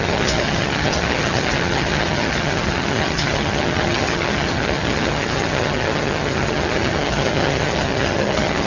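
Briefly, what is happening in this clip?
Steady hiss of rain with scattered drop ticks.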